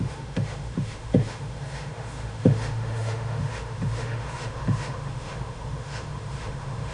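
Husky puppy's paws and claws scrabbling and tapping on a slick floor as it runs in place, with several dull thumps, the loudest about one and a half and two and a half seconds in, over a steady low hum.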